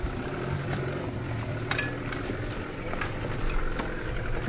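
Small inflatable dinghy's outboard motor idling low, with a few sharp metallic clinks, the clearest about two seconds in.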